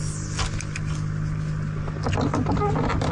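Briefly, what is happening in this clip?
A steady low hum of a small motor, with scattered sharp clicks and light knocks over it.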